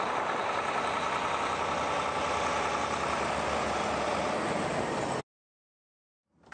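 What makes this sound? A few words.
truck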